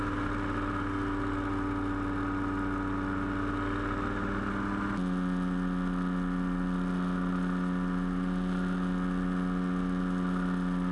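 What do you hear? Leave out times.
Powered parachute's engine and propeller running steadily in flight, heard from the open cart.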